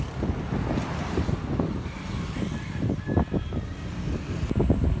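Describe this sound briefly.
Wind buffeting the microphone of a phone held out by a rider on a moving bicycle.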